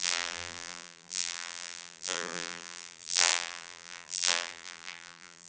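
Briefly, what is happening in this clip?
A broom swept in quick strokes across a hard floor strewn with debris and paper.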